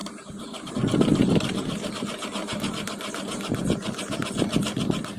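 Metal spoon stirring and scraping blended falsa pulp around a stainless-steel mesh strainer, a fast rhythmic scraping that pushes the juice through the mesh. It gets louder about half a second in.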